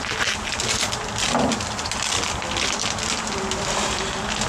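Plastic sausage packaging crinkling and crackling as it is handled and opened by hand, in quick irregular crackles.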